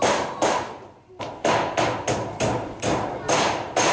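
Hammer driving nails through a corrugated metal roofing sheet into a bamboo-and-timber roof frame: a run of sharp strikes, two or three a second, each with a short metallic ring, pausing briefly about a second in.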